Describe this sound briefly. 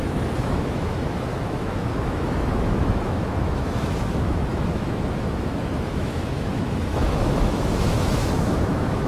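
Wind-driven waves breaking on the shore with wind blowing: a steady rushing noise.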